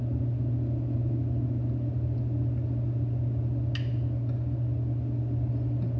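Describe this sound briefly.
A steady, loud, low mechanical hum.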